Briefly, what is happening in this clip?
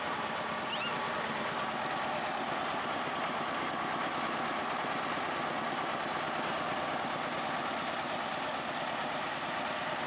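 Engine-driven mobile rice mill running steadily, its belt-driven huller milling unhusked rice into rice.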